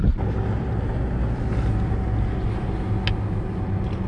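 Electric bow-mounted trolling motor humming steadily, with wind rumbling on the microphone.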